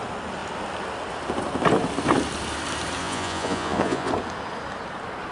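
Steady outdoor noise like rain or wind on the microphone, with two pairs of brief, louder rushing bursts about one and a half seconds in and again about three and a half seconds in.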